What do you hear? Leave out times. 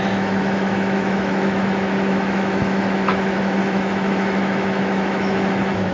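An engine running steadily with a constant hum.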